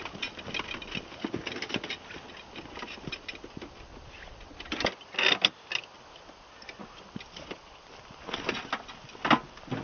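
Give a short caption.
Metal wheelbarrow clanking and rattling: scattered knocks as it is handled and tipped to dump a load.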